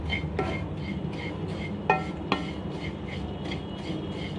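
Wooden spatula stirring and scraping vermicelli as it roasts in ghee in a nonstick pan, in a steady rhythm of about three scrapes a second. Two sharper knocks against the pan come about two seconds in.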